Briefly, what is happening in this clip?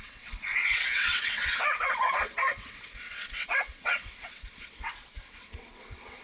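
Pack of pig-hunting dogs yelping and barking in short broken cries while holding a wild pig.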